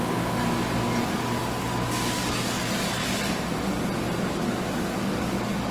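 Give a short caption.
Steady low machinery hum of a shop.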